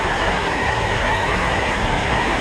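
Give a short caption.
Steady rushing of a waterfall cascade pouring over rocks, an even wash of water noise.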